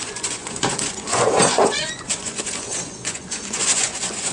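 Plastic bag crinkling and rustling as brownie mix is shaken out of it into a glass mixing bowl, with light clicks and clinks against the bowl.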